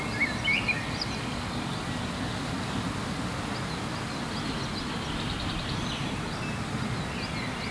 Tech Note : SP-TFB-2 binaural microphones → Olympus LS5, listen with headphones.
Wallonie, België / Belgique / Belgien, 27 May 2022